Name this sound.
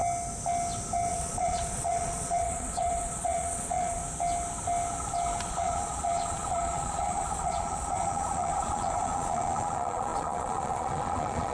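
crossing bell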